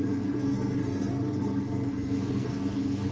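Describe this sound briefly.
Electric potter's wheel motor humming steadily as the wheel spins, with faint swishes of wet clay under the potter's hands.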